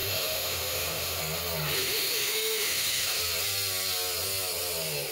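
NorthridgeFix Grinding Pen NF.V2, a small battery-powered rotary grinder, running with its bit cutting into the plastic corner of a circuit-board connector. It makes a wavering whine over a hiss, dips in pitch about one and a half seconds in as the bit bites, and stops suddenly at the end.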